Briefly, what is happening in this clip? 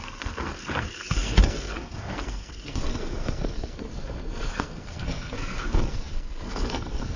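Mountain bike's freehub ratchet clicking as it coasts.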